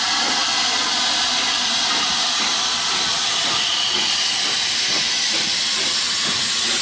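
Loud, steady hiss of steam blowing from the open cylinder drain cocks of LNER A3 Pacific steam locomotive 60103 Flying Scotsman as it rolls slowly past.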